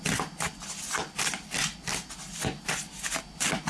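A tarot deck being shuffled by hand: a quick, uneven run of soft card slaps and rustles, about four a second.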